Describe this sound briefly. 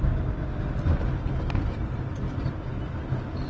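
Cabin noise of a Fiat Coupe 20V Turbo slowing down from high speed: a steady rush of wind, tyre and engine noise with a deep rumble, fading gradually as the car loses speed.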